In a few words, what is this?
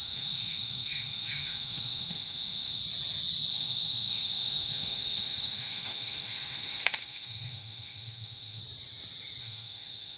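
insects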